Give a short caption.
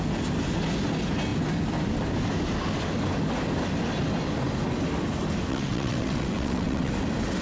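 Freight cars of a mixed freight train rolling past at close range.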